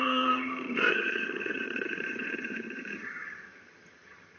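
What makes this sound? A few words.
chanting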